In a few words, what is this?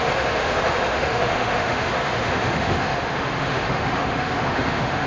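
tractor engine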